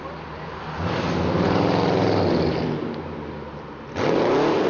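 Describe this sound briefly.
A series of cars accelerating hard past, one after another, each engine revving up with a rising pitch as it goes by.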